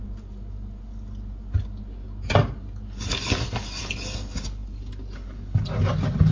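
Kitchen mixing bowl and utensils being handled on a counter over a steady low hum: a couple of sharp clicks, a scraping rustle lasting about a second and a half in the middle, then a run of clattering knocks near the end, the loudest just before it ends.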